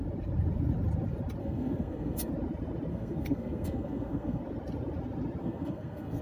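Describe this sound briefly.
Steady engine and road rumble inside a moving car's cabin.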